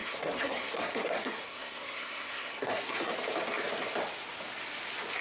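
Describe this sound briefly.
A spoon stirring a thick sauce of ketchup, brown sugar, vinegar and mustard powder in a mixing bowl: scraping, sloshing strokes that come in bursts of quick strokes with short pauses between.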